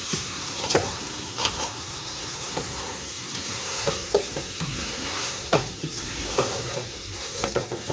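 Chicken drumsticks sizzling in a pot of spices while a cooking spoon stirs them. The spoon scrapes and knocks against the pot about once a second over a steady frying hiss.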